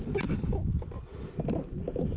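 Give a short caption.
Wind buffeting the microphone in an uneven rumble, with scattered knocks and clunks of handling and gear in a fishing boat.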